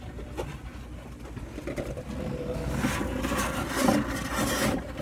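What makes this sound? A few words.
pet carrier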